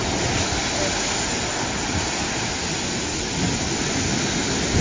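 Heavy ocean surf pounding and churning against coral rock: a steady rushing wash of breaking water.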